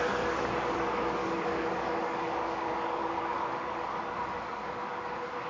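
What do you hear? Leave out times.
A vehicle passes.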